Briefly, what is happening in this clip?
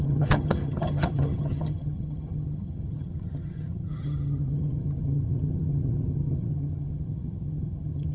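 Car engine and road noise heard from inside the cabin while driving slowly, the engine note swelling and easing several times as the car speeds up and slows. There are scattered clicks and rattles.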